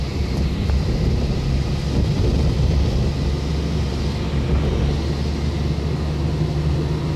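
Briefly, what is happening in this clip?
Car driving, heard from inside the cabin: a steady drone of engine and tyre noise.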